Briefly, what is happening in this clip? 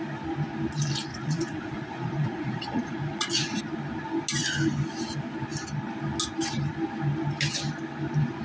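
A spatula stirring coconut-milk broth with petai beans and pea eggplants in a metal wok, making irregular scrapes and knocks against the pan with liquid sloshing, over a steady low hum.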